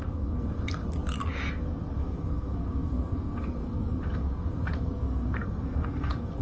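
A person chewing a jelly bean, heard as scattered small, wet mouth clicks over a steady low hum.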